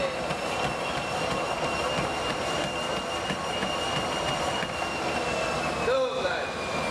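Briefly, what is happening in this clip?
Treadmill running under a jogger.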